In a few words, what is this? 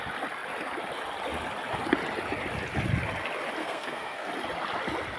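stream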